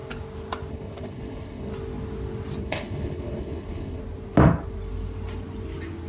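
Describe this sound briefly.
Glass mixing bowl knocking sharply a few times as thick chocolate tahini halva mixture is tipped out of it into a small plastic container: a light tap.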